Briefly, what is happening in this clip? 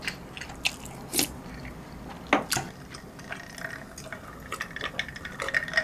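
Close-miked chewing and mouth sounds of someone eating kimchi-wrapped braised rib meat.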